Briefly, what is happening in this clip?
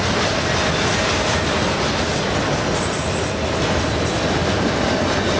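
A freight train of autorack cars rolling past close by: a steady rumble of steel wheels on the rails, with a faint, thin, high wheel squeal over the first two-thirds.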